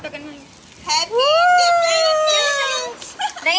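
A long howl, rising quickly in pitch and then slowly falling over about two seconds, with voices around it.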